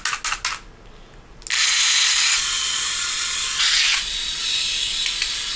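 A rapid run of clicks as the shaver's head and handle are handled, then about two seconds in the rotary head shaver's motor switches on and runs with a high, steady whir, loudest for its first second. The interchangeable cutter head fits this handle poorly but works.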